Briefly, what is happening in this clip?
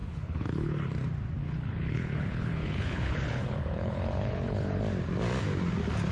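ATV engine revving hard.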